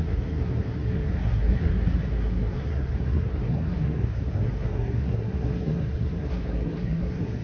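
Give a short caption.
Steady low rumble of background noise.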